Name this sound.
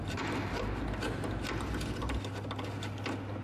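wrench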